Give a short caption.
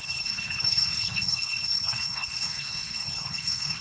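Steady high-pitched insect drone ringing in several tones, over a low rumble.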